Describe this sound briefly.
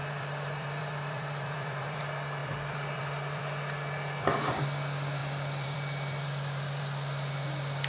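Hot air rework station's blower running steadily, a low hum under an airy hiss.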